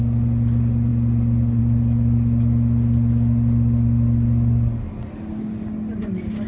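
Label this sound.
elevator pump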